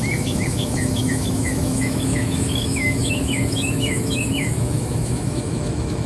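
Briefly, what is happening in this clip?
Small birds chirping over a steady high insect buzz.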